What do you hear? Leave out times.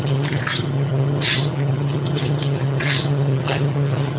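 Boning knife slicing and scraping through a hanging beef hindquarter: irregular short wet cuts and clicks against meat and bone.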